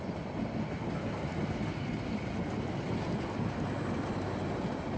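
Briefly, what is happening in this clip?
Diesel locomotive of a passenger express train approaching with a rising engine rumble.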